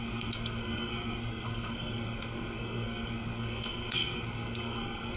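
A few light clicks and one sharper metallic click about four seconds in, from hand tools being handled, over a steady low hum.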